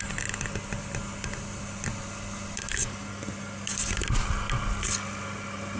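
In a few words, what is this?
handling noise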